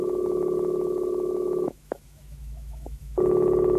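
Telephone ringing heard over the line as a call is placed: two rings of about two seconds each, a steady fluttering tone, with a short click in the pause between them.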